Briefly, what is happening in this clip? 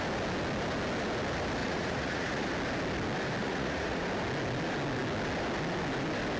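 Loud, steady rush of freefall wind on the BASE jumper's camera microphone, the air noise overloading the recording.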